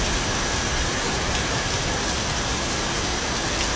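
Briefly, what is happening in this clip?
Steady rain falling, an even hiss with scattered drop ticks, over a faint steady high-pitched tone.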